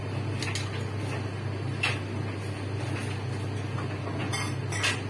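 A steady low hum with a few short, sharp clicks and taps, the loudest about one and a half seconds in and two more close together near the end.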